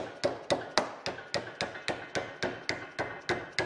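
Dead blow hammer striking a sheet-metal rib flange clamped over a wooden form block in a vise, in quick even blows at about four a second, hammer-forming the flange over the form.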